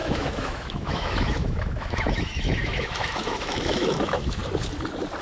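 Wind buffeting the microphone aboard a boat at sea, with water noise beneath: a steady, rough rush heaviest in the low end.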